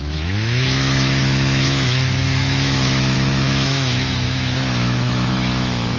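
Gas brush cutter engine revving up to high speed within the first second, then held at a steady high throttle with slight dips. The sound cuts off suddenly at the end.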